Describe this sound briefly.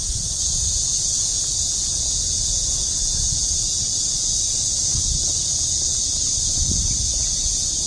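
A steady, high-pitched chorus of insects buzzing without a break.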